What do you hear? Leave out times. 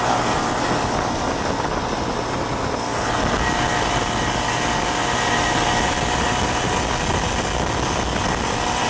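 Snowmobile engine running steadily while the sled is ridden, heard from the rider's seat behind the windshield.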